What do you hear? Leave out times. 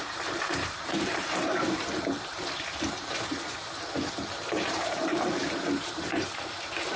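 Wooden spoon stirring sliced potatoes through a wet masala gravy in a metal pan: soft wet sloshing, with irregular scrapes and knocks of the spoon against the pan.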